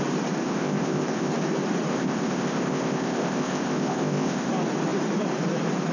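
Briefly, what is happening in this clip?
River water rushing steadily, an even, unbroken noise.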